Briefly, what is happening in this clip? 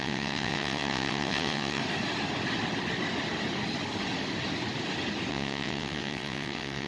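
Freight train cars rolling past steadily: a continuous rumble and rattle of steel wheels on the rails, with a faint high ringing tone held over it.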